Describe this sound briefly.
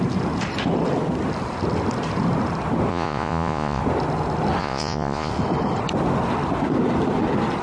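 Hoofbeats of a horse trotting and cantering on soft dirt arena footing.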